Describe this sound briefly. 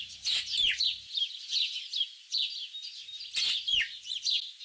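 Javan green magpie calls: a quick run of high chirps and whistled notes with several sharply falling calls.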